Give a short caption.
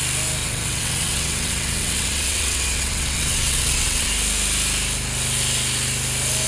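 Electric sheep shears running continuously through a sheep's fleece: a steady motor hum with the cutter's buzz, wavering slightly in pitch and level.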